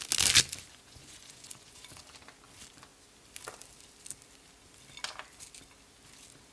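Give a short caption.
Food-handling sounds on a plate.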